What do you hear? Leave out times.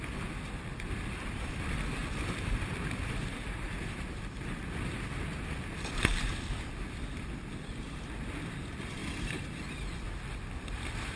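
Water slapping and lapping against a kayak hull in light chop.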